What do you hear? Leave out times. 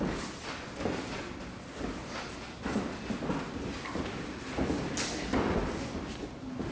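Thuds and slams of an MMA fight in a cage: strikes landing and fighters going down on the mat. There are many sharp impacts, in clusters, over continual voices.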